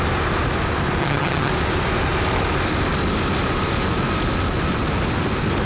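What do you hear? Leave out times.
Go-kart engine running at racing speed, heard onboard under a steady rush of wind noise on the microphone.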